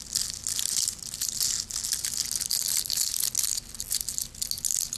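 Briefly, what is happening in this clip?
Fingers and nails scratching and rubbing a glitter-covered craft Easter egg close to the microphone: a dense, fine crackling and crinkling, like fire crackling, which she likens to a wire brush run through hair. A few brief soft mouth or voice sounds come in now and then.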